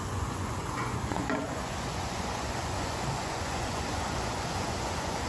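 Steady rushing of a large fountain's water jet pouring into its pool, with one short knock about a second in.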